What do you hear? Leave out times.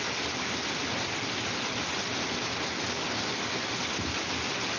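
Heavy rain pouring down steadily, with rainwater running across the street surface.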